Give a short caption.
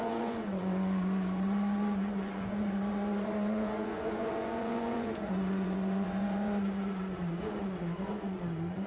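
Citroën AX GT rally car's four-cylinder engine heard from inside the cabin, held at high revs on a special stage.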